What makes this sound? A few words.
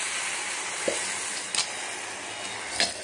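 tempering sizzle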